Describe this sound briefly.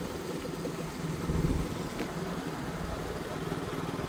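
Sport motorcycle cruising steadily on the highway: a low, even engine note under wind and road noise.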